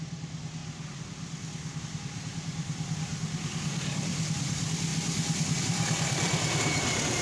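Sawunggalih long-distance passenger train approaching and passing: a low pulsing engine rumble grows steadily louder, and about halfway in the hiss and rattle of wheels on the rails joins it as the coaches go by.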